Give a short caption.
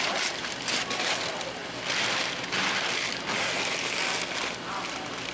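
Recycled packing paper crumpled and wadded by hand around a bake element's connectors and stuffed into a cardboard box.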